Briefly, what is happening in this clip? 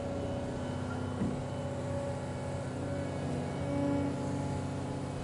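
A tracked excavator's diesel engine running steadily while its hydraulics work the bucket against a round hay bale, with small brief shifts in pitch.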